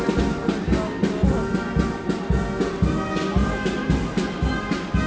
Brno city firemen streetmusic
streetmusic with firemens, dance on the street, talks in the background
4 May 2011, 10:36